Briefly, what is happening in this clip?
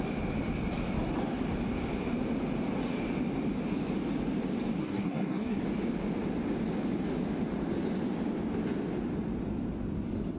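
Metro train running.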